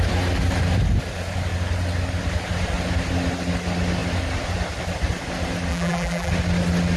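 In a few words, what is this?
river rapids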